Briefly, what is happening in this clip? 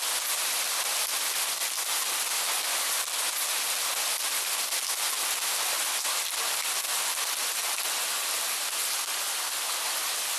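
Steady rain falling into a puddle: an even hiss with many small, sharp drop splashes scattered irregularly through it.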